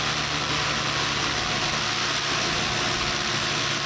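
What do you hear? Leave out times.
Paramotor engine and propeller running steadily in flight, over a steady rush of wind.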